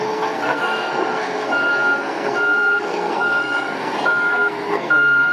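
JCB telescopic handler reversing: its back-up alarm gives a steady high beep a little more than once a second over the running diesel engine.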